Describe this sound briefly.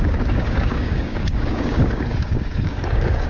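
Mountain bike riding down a dirt trail, heard from a camera mounted on the rider or bike: wind buffeting the microphone and tyres rolling over dirt and rocks, with frequent short knocks and rattles from the bike over rough ground.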